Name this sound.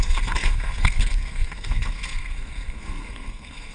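wind noise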